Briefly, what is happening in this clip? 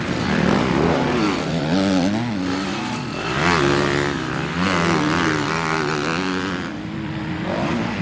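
Motocross dirt bike engines racing on a dirt track, revving up and down over and over as the riders accelerate and shift, with more than one bike heard at once.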